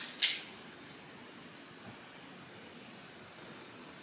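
Two brief soft rustles of small makeup items being handled, about half a second apart near the start. Faint room tone follows.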